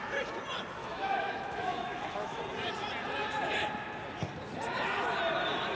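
Pitch-side sound of a football match in an empty stadium: players' distant shouts and calls, and one sharp kick of the ball about four and a half seconds in.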